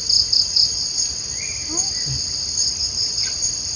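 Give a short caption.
Chorus of insects, a steady high-pitched trilling that pulses.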